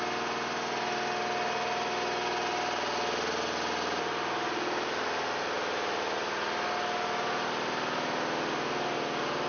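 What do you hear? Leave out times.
Engine of an MHU-83 weapons-loader lift truck running steadily at idle-like speed.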